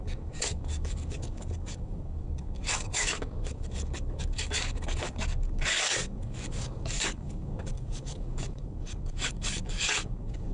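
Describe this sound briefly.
Small blade of a Bear and Son Barlow slipjoint pocket knife cutting brown paper in a string of short, scratchy strokes.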